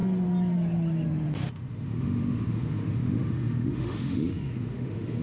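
A steady humming tone sliding slowly down in pitch, cut off abruptly about one and a half seconds in. Then several superbike engines running and revving together in an uneven, choppy mix.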